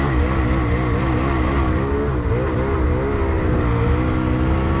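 2022 Lynx Boondocker snowmobile engine running under load while towing a second sled, its pitch wavering up and down with the throttle and holding steadier near the end.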